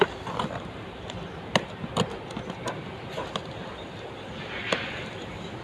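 A cardboard shipping box handled and turned over on a wooden bench: a few sharp knocks and taps, and a short scrape of cardboard about four and a half seconds in, over a steady background hum.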